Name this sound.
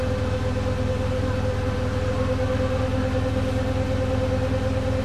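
machine hum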